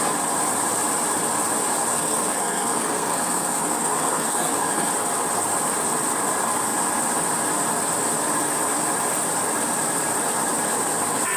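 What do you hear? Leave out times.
Handheld hair dryer running steadily close to the microphone: a loud, even rushing hiss.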